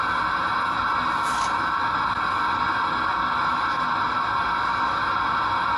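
Steady TV-static hiss, an even rushing noise strongest in the middle range, with a few faint steady tones beneath it.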